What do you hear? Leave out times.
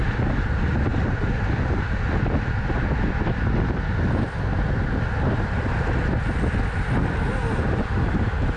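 Steady, loud wind rush over the microphone of a camera on a racing bicycle moving at speed.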